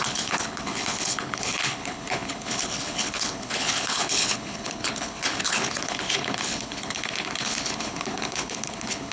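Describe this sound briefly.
A sheet of paper being folded and creased by hand into a paper airplane: crinkling and rustling in irregular bursts with sharp crackles as the folds are pressed flat.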